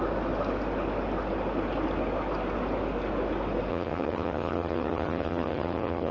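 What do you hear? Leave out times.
Aquarium water bubbling and trickling steadily, with a low steady hum underneath.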